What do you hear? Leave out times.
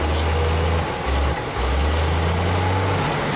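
Heavy diesel engines of dump trucks and a crawler bulldozer running.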